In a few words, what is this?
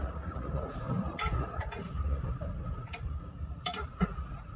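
hand tools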